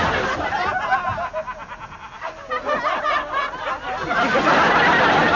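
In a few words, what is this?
audience laughter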